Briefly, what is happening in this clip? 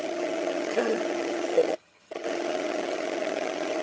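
A steady mechanical hum with a hiss, holding a fixed pitch, with a couple of faint clicks.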